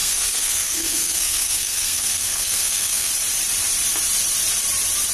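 Sliced onions, green chillies, curry leaves and ginger-garlic paste sizzling in hot coconut oil in a large pot, a steady even hiss of frying.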